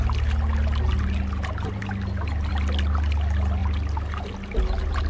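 Computer keyboard typing: quick, irregular key clicks over a steady low hum.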